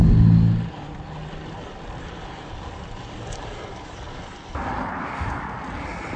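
Motorcycle engines passing, a steady hum that stops abruptly about half a second in. After that, wind noise on the microphone, growing louder near the end.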